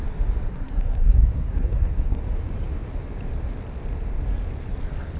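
Spinning reel being cranked on a retrieve, its gears ticking in quick irregular clicks, over a low rumble on the microphone that swells about a second in.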